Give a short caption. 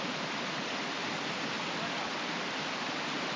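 Steady, loud rush of falling water from a waterfall, an even noise that does not change.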